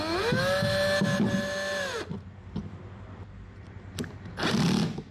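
Cordless drill-driver spinning up with a rising whine, then running steadily for about two seconds while driving a screw into a plastic housing cover, with a few ticks as it runs, and stopping about two seconds in. A short burst of noise comes near the end.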